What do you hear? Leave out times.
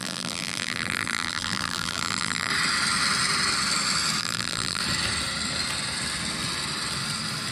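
N-scale model train running along the track close by: a steady rushing noise from the wheels on the rails and the locomotive's motor, its tone sweeping as the train moves past.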